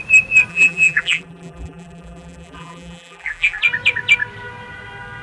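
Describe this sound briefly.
A bird calling: a fast run of about eight sharp, high repeated notes.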